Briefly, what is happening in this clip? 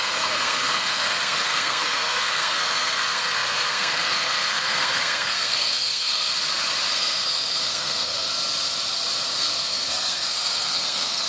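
Eurocopter EC135 helicopter's twin turbine engines running on the ground: a steady, loud, high-pitched turbine whine and hiss. A few faint tones within it slowly shift in pitch.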